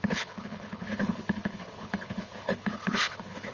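Pen scratching on paper as words are written by hand: a run of faint, irregular strokes.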